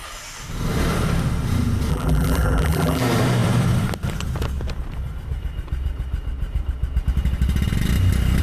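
Bajaj Discover 125 single-cylinder four-stroke motorcycle engine started on the electric starter, catching within about a second, then revved with the throttle a few times; it drops back briefly about three and a half seconds in and revs again near the end.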